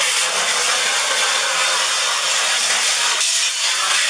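Vacuum cleaner running steadily, its hose nozzle sucking up crumbs and loosened grime from a glass cooktop.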